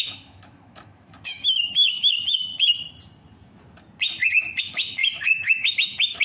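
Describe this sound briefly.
Male greater green leafbird singing.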